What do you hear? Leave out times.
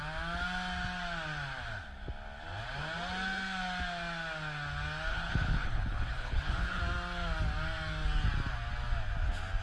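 Pole saw motor running, its pitch rising and falling again and again as it is revved and eased off while cutting into the tree, with a couple of sharp knocks.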